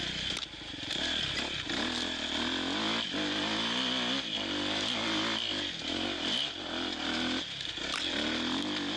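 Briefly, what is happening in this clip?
Dirt bike engine revving up and down over and over as the throttle is worked, its pitch rising and falling. Scattered sharp knocks and clatter run through it.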